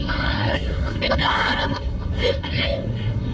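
Voices of people in a moving car, speaking or chanting in short bursts, over the steady low rumble of road and engine noise in the cabin.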